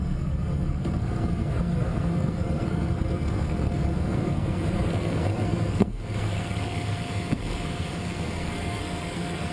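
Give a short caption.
Cockpit noise of a Learjet 45XR climbing out after takeoff: a steady blend of its rear-mounted turbofan engines and rushing airflow.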